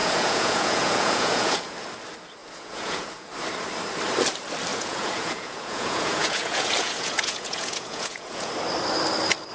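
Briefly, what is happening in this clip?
A hooked bass splashing and thrashing at the surface as it is reeled to the bank, giving irregular splashes and clicks.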